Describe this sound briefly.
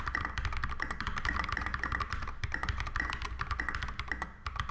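Typing on a custom 65% mechanical keyboard with Holy Red Panda tactile switches lubed with Tribiosys 3204, a brass plate in a stacked-acrylic case, and thick SA double-shot ABS keycaps: a fast, continuous stream of key clacks.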